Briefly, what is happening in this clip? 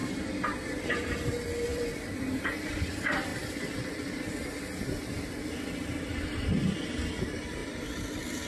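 Excavator's diesel engine running steadily.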